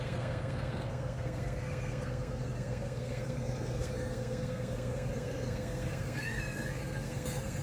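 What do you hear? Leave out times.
Steady drone of a boat engine running, holding one even pitch.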